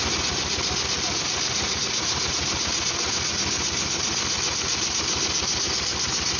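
Heavy-duty long-arm triple-feed sewing machine with a roller puller feed running steadily, stitching through thick layered canvas. A high, steady hiss sits over a fast, even stitching rhythm.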